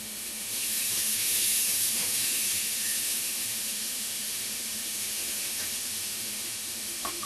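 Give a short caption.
Pork slices sizzling in hot oil in a nonstick frying pan.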